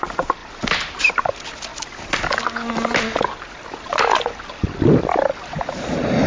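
Animal sounds over forest ambience: scattered clicks and snaps with several short chirping and croaking calls, then a breathy rumble that swells over the last second.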